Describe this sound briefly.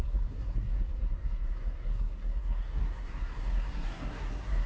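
Steady low rumble of wind and road noise on a bike-mounted GoPro's microphone during a slow street ride.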